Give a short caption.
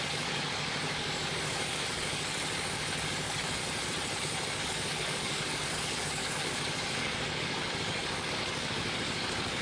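A 42-inch band sawmill running steadily with its blade cutting through a teak beam, giving an even, unbroken machine noise.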